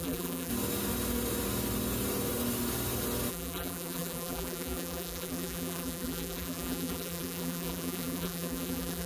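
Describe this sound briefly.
Large hydraulic molding machine running, its hydraulic pump and motor giving a steady hum with a few fixed tones, unchanging throughout.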